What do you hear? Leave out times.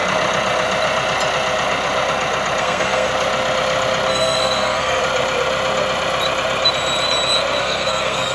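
Massey Ferguson 385 tractor's four-cylinder diesel engine running steadily under load while pulling a potato planter, with a steady whine over the engine note. It grows slightly fainter as the tractor moves off.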